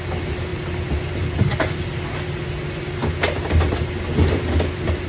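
Thin aluminum sheet, cut from cake pans, being bent and pushed into a cone shape: a few short, faint crinkles and clicks, over a low steady rumble.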